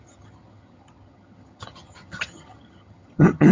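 A man clears his throat in two short, loud bursts near the end, after a few faint rustles.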